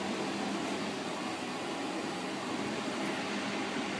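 Steady hum and hiss of a running kitchen appliance fan, with a faint low steady tone under it.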